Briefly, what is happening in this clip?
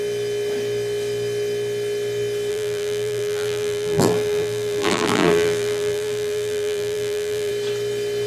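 Plastic food containers and their snap-on lids knocking and clacking against a kitchen counter as they are handled: several sharp clacks, mostly in pairs. A steady high hum runs underneath.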